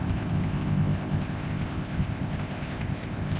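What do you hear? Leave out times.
HO-scale model train, an Amtrak P42 locomotive with passenger cars, running on the layout track: a steady low hum over an even rolling noise from the wheels on the rails.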